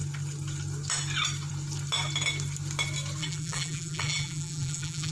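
Chopped shallots sizzling in hot coconut oil in an aluminium pressure cooker, with a steady hiss, while a steel spoon stirs them and clicks and scrapes against the pot several times.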